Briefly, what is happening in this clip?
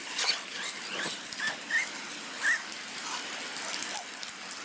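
Radio-controlled monster trucks' motors whining, repeatedly rising and falling in pitch as they rev through mud, over a steady hiss of rain.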